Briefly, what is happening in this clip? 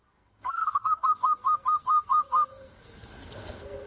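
Zebra dove (perkutut) calling.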